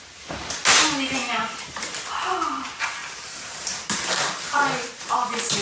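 Talking in a small room, with one sharp slap about half a second in that is the loudest sound: a flat white plastic EZ Nuc panel being set down on a wooden coffee table. A few lighter knocks follow as the panel is handled.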